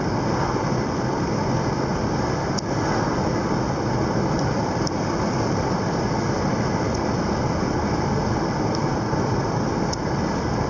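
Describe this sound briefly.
Steady road noise inside a moving car's cabin: tyres on asphalt and the engine running at cruising speed.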